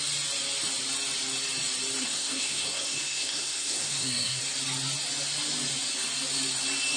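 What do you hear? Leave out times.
Electric power tool running steadily, a hissing whine over a low hum whose pitch wavers slightly.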